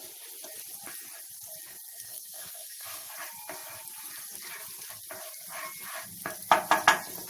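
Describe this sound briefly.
Butter sizzling in a hot pan, the hiss growing steadily louder as the pan heats.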